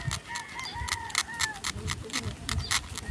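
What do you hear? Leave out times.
Fast, fine clicking and scratching of a steel needle being worked into a fresh eggshell.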